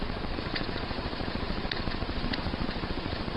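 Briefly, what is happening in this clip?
Underwater ambience heard through a camera housing on a reef.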